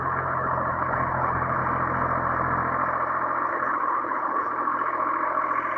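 International Harvester 385 diesel tractor running steadily while mowing tall weeds with a bush hog.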